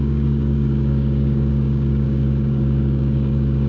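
Kubota D722 three-cylinder diesel of a 1.2-ton mini excavator running steadily at full throttle, driving the hydraulics through a boom lift against an anchored load.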